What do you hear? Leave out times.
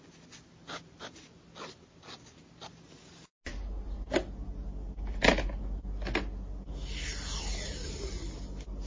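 Close-up sounds of hands working art materials.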